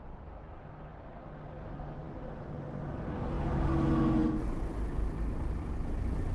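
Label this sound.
bus engine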